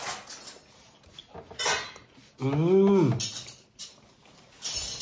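A few clinks and taps of dishes and cutlery on a table. About halfway through comes a hummed 'mmm' that rises and falls in pitch, from someone tasting food.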